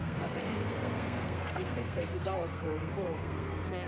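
A woman talking, over a steady low rumble of street traffic.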